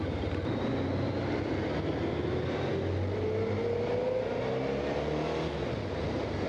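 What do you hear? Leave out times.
Honda Crosstourer's V4 engine running at low road speed.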